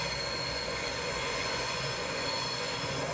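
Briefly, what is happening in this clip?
Diesel locomotives rounding a curve: the wheels squeal in several steady high tones over the low hum of the engines.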